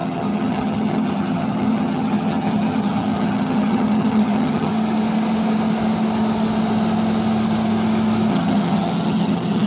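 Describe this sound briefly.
New Holland TC56 combine harvester running steadily while harvesting rice: a loud, even drone of engine and threshing machinery with a strong low hum.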